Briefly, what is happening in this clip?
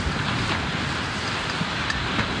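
Sea surf: waves breaking on the shore, heard as a steady, even rushing wash.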